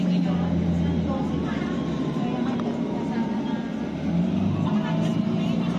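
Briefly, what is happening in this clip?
City bus heard from inside the cabin: engine and road noise.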